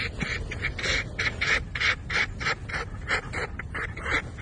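Fox laughing while being petted: a quick run of short huffs, about five a second, which stops near the end.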